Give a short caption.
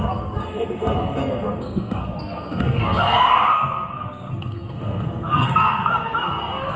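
A basketball bouncing on a hardwood gym floor, with indistinct voices of spectators and players calling and talking throughout, echoing in a large gym.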